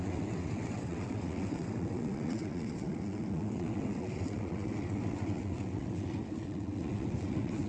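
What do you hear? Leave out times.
SIP corn picker driven by a Same tractor, running at work through standing maize: a steady, loud mechanical clatter of the picker together with the tractor engine.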